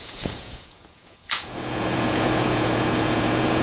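A sharp click, then the Elegoo OrangeStorm Giga's cooling fans spin up within about half a second and run with a steady whoosh and hum. They are a little loud: they cool the printer's five power supplies, four for the bed and one for the rest of the machine.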